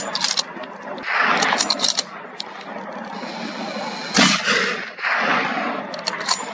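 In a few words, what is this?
rifle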